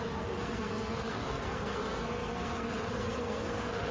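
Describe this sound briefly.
Steady, continuous buzzing of many honeybees flying in and out at a wooden hive entrance, during heavy foraging traffic as the colony brings in pollen.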